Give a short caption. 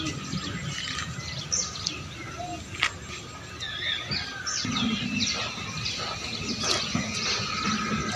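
Small birds chirping and calling over outdoor background noise.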